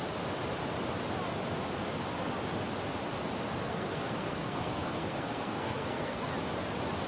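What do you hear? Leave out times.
Low waterfall pouring over a bedrock step into a pool: a steady, even rush of falling water, fullest in the low and middle range, with no breaks or changes.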